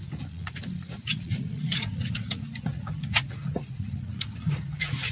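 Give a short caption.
Irregular metallic clicks and knocks of hand tools and parts on the exposed timing gears of an Isuzu 4BE1 diesel engine as a gear is dismantled, over a steady low hum.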